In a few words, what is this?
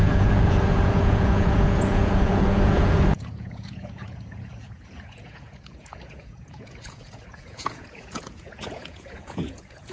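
vehicle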